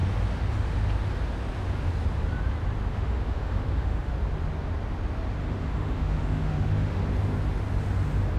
Bon-Secours, Marseille, France - ambiance terrain brûlé
camions pathak flûte
a-l.s, r.g, e.v roms